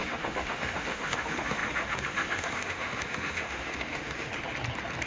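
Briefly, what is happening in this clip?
Model coal train running on model railway track: a rapid, even clicking clatter of the wagons' metal wheels over the rail joints.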